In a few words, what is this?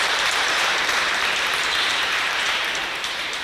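applause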